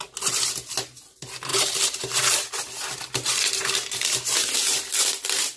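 Knife cutting and scraping through packing tape on a cardboard box, with the tape tearing and the box crinkling. Irregular rasping strokes, a few at first, then nearly continuous from about one and a half seconds in.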